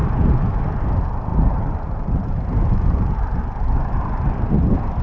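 Wind buffeting the microphone outdoors: an uneven low rumble that gusts up and down, with a faint hiss of moving air above it.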